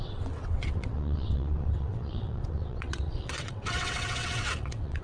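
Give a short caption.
Cordless drill-driver whirring in two short runs.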